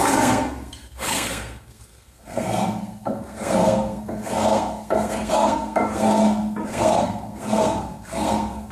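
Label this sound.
rasp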